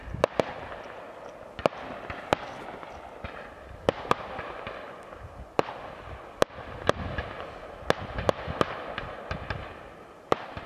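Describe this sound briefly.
Fireworks display.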